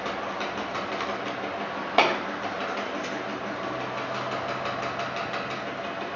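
Heavy hand-spun potter's wheel turning on its pivot: a steady rumble with faint clicking and rattling. About two seconds in there is one short, sharp sound that drops quickly in pitch.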